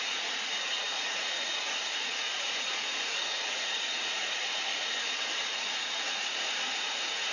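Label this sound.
hair dryer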